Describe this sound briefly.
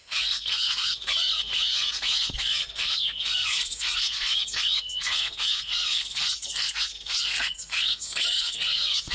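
Bird-luring recording (suara pikat): a dense, unbroken crowd of rapid high-pitched chirps and twitters from many small birds, played to draw wild birds to a trap.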